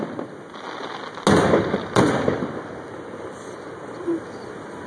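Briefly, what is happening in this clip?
Aerial fireworks going off.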